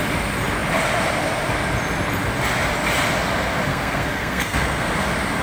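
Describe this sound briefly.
Textile printing machinery running in a factory: a steady mechanical din.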